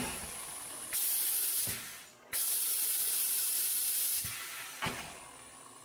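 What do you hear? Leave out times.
A tire changing machine's pneumatic bead breaker working a tire's bead loose.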